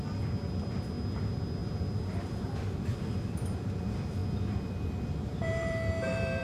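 Steady low hum inside a Singapore MRT train standing at a platform with its doors open. About five and a half seconds in, the door-closing chime sounds: a sustained tone followed by a lower one, held as a falling two-note chime that warns the doors are about to close.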